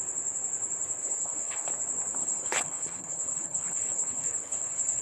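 Steady high-pitched insect chirring, pulsing rapidly, with a few light clicks from a mid clamp being fitted on the solar panel mounting rail; the sharpest click comes about halfway through.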